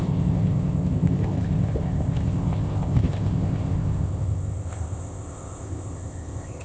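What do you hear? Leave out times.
Seaside ambience at a concrete seawall: a loud, steady low rumble with wind and water noise.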